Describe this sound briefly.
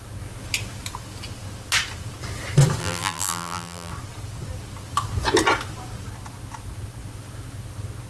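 Metal tweezers clicking and scraping against a computer mouse's plastic underside as its teflon feet are pried off: a dozen or so sharp little clicks at irregular intervals, over a faint low hum.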